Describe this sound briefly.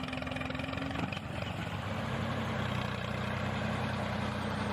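Tractor engine running steadily.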